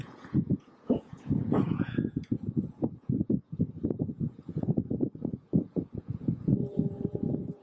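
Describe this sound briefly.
Sovol SV01 Pro 3D printer's stepper motors driving the print head and bed in short, irregular moves as the test print starts.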